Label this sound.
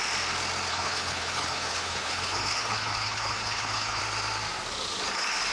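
diesel engine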